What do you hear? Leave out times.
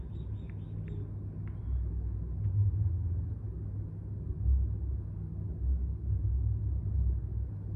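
iPhone on-screen keyboard clicks as a password is typed.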